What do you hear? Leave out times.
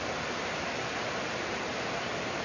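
Heavy rain pouring steadily onto the ground, puddles and roofs, a dense, even hiss.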